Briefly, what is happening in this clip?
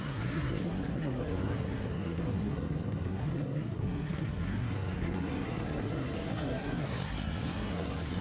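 Dirt bike engine running under the rider, mixed with the engines of the surrounding dirt bikes and quads.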